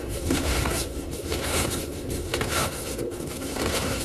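Baseball cards being slid off a stack and flipped one after another, with a soft papery rub about every second.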